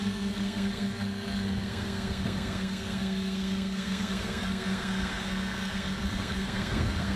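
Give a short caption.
DJI F450 quadcopter's electric motors and propellers humming steadily at one pitch, picked up by the camera mounted on the drone. Several short gusts of wind rush over the microphone along the way.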